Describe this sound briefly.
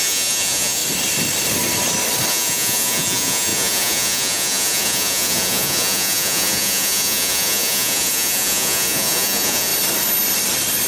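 Freight train of covered hopper cars rolling steadily past at close range: continuous wheel-on-rail noise with faint high-pitched wheel squeal.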